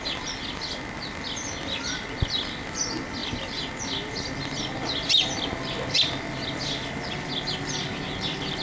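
Small songbirds chirping steadily in quick, short, high notes, with two louder, sharper chirps about five and six seconds in.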